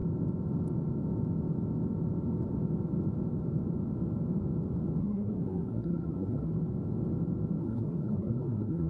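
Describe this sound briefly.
Boeing 777-200's Pratt & Whitney turbofan engines running steadily at low power while the jet taxis, heard inside the cabin over the wing: a constant deep rumble with a steady whine on top.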